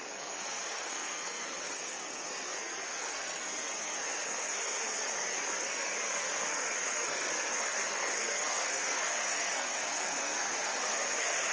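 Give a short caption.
A swollen, muddy river in flash flood rushing past.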